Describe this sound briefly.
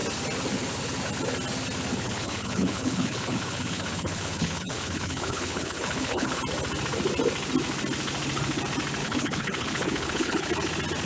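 Corn sheller for husked cobs running under load, driven by a Kubota single-cylinder diesel engine: a steady engine drone and threshing-drum rush with a constant crackle of husks and cobs going through.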